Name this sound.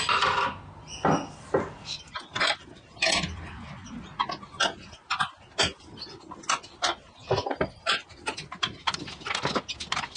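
bench vise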